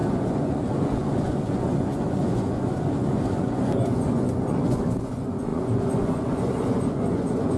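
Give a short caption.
Cabin noise of a Hino RK8 coach cruising at speed: a steady drone of its diesel engine with tyre and road rumble, and a low hum that holds one pitch.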